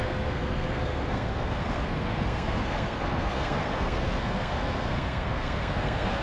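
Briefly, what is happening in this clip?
Steady road and wind noise from a vehicle driving along a paved road, with a strong low rumble underneath.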